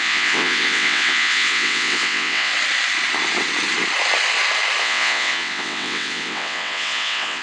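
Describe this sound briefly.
Wind rushing across the microphone.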